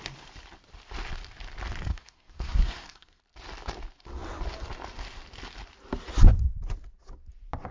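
Plastic wrapping and bubble wrap crinkling and tearing as a parcel is unwrapped, with dull thumps from the cardboard box being handled, the loudest about six and a half seconds in.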